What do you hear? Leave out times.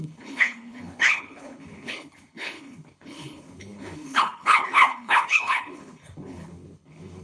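Lhasa Apso dogs play-fighting, growling throughout with short, sharp barks and yips.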